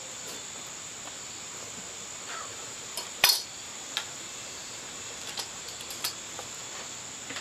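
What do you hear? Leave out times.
Insects chirring in a steady high drone, with scattered clinks and taps of bowls and chopsticks at a meal.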